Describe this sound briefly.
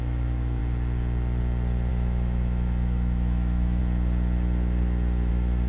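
Steady low electrical hum with a stack of overtones over a faint hiss; no other sound.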